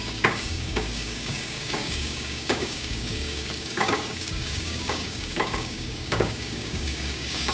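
Sliced red onions sizzling in oil in a frying pan, with a plastic spatula knocking and scraping against the pan about once a second as they are stirred.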